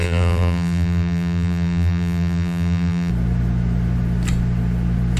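A few isolated computer keyboard keystrokes, a sharp one about a third of half a second in and two more near the end, over a steady low hum.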